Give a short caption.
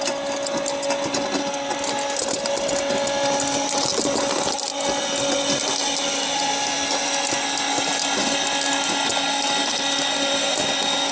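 Underwater mechanical whine, like a motor heard through water: steady low tones with higher tones sweeping slowly up and down, over many scattered small clicks and taps.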